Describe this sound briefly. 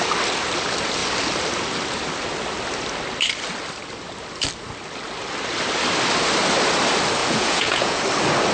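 Sea waves washing in and receding in a steady rush.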